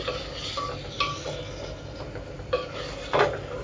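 A wooden spatula stirring wet, diced bottle gourd in a pressure cooker. There are faint scrapes and several light knocks of the spatula against the metal pot.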